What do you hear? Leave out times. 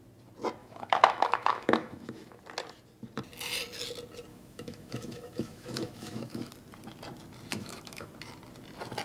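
Sheer ribbon rustling and scraping against a clear plastic jar and its aluminium screw lid as it is wrapped around and tied into a bow, with light handling clicks.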